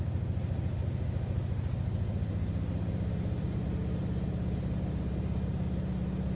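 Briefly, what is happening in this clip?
A single-engine bush plane's propeller engine running, heard from inside the cockpit as a steady low drone.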